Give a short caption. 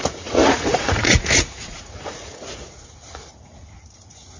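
Rustling of winter clothing and handling noise, with a few sharp clicks.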